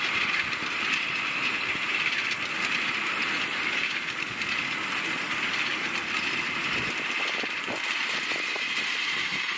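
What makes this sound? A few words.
miniature train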